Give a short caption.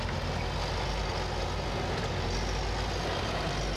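Fendt 718 Vario tractor's diesel engine running steadily while working a field with a Maschio implement.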